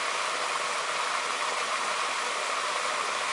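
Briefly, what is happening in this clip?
Rushing stream: a steady, even rush of water.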